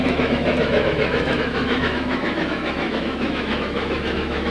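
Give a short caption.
2 ft 6 in narrow-gauge steam locomotive working hard up a gradient.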